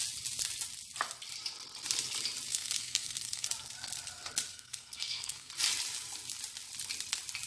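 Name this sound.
frying fish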